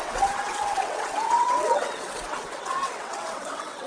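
Audience applauding and cheering, with a few whoops, dying down.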